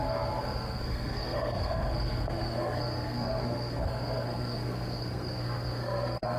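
Cicadas droning steadily on one high pitch, with the faint wavering voices of distant calls to prayer behind them and a single click about two seconds in.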